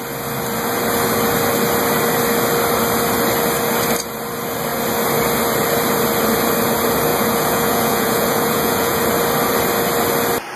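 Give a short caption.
Steady machine hum and hiss.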